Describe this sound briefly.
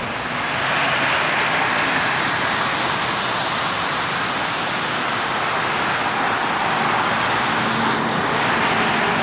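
A steady roar of distant engine noise, swelling and fading several times.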